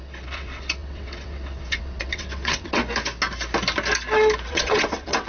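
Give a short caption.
Irregular clicks, taps and rattles of hands working cables, connectors and circuit boards loose from a partly dismantled CRT monitor chassis, over a steady low hum.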